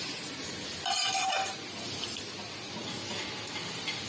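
A spoon scraping and clinking against a serving bowl of cooked curry in one short burst about a second in, then only a low hiss.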